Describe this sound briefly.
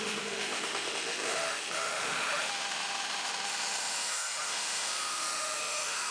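Two-stroke engine of a gas-powered Makita cut-off saw running at full throttle while its abrasive disc grinds through the cast-iron drive housing of an old mowing machine.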